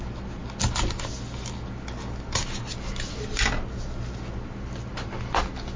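Yellow utility knife slitting the seal on a cardboard trading-card box, then the box being turned over and its lid slid off, with soft scraping and rubbing of cardboard. Two sharp clicks about three and five seconds in stand out above the rest.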